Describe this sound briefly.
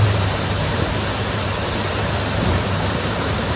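Small waterfall cascading down rock ledges into a lake: a steady hiss of falling and splashing water.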